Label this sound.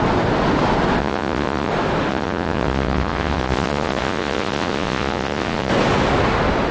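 ocean surf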